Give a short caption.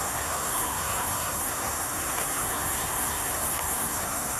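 Steady outdoor background hiss, even and unbroken, with a few faint short high chirps now and then.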